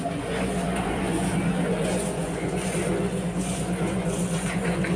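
Water running at a kitchen sink tap under a steady, slightly pulsing motor hum.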